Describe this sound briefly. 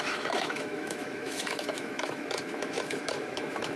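Hands setting items into clear plastic organisers: an irregular run of light clicks and taps, such as eggs set one by one into a plastic egg tray, over a steady faint hum.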